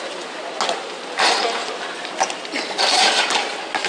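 Basketball bouncing on a hard court as it is dribbled: about five sharp, unevenly spaced bounces, with brief bursts of other noise from play in between.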